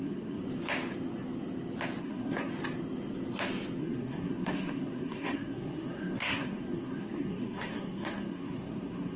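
Knife chopping tomato on a plastic cutting board: irregular sharp taps of the blade hitting the board, roughly one a second, over a steady low hum.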